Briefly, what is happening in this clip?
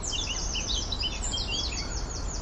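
Dawn chorus: many songbirds singing and chirping at once, with rapid trills and short calls overlapping, over a low steady background rumble.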